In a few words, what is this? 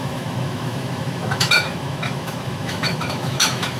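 water tap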